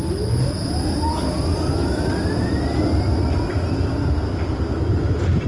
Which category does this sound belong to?
Sound effects > Vehicles